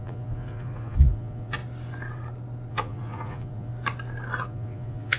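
Pizza cutter wheel clicking against a floured stone countertop while slicing rolled dough into squares: several short, sharp clicks at irregular spacing, roughly one a second, with a duller thump about a second in.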